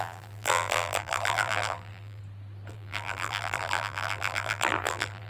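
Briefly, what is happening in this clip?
Metal spoon stirring and scraping against a bowl in quick strokes, mixing flour into butter and yogurt for a dough, in several bursts separated by short pauses, with a few sharp clinks of the spoon on the bowl. A faint low steady hum runs underneath.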